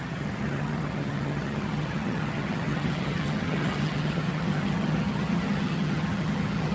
Soundscapes > Urban
Splott - Park Distant Industry Pigeons Seagulls Bugs Distant Traffic Beeps - Splott Park
fieldrecording, splott